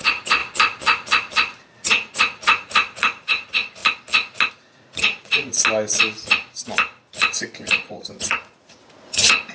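Kitchen knife slicing an onion on a wooden chopping block: quick, even knife strikes through the onion onto the wood, about four a second, in runs with short pauses, slower and more uneven in the second half.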